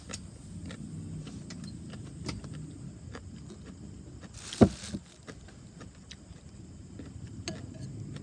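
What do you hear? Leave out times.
Close-up eating sounds: chewing and small mouth clicks.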